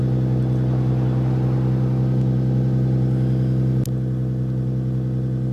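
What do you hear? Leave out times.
Lexus IS 350's 3.5-litre V6 idling steadily through a Tsudo mid-pipe and muffler-delete exhaust, a deep even drone with no revs, the engine partly warmed up and not that loud.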